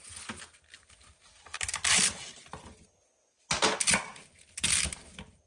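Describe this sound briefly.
Chef's knife chopping carrots on a wooden cutting board: a run of separate chops and knocks. Later come short rustling bursts and soft thumps as vegetables and raw beef ribs are laid into an aluminium foil roasting pan, with several abrupt cuts to silence.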